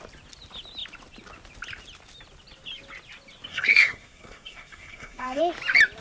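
A flock of young chickens clucking, with many short, high calls throughout and a louder squawk about four seconds in.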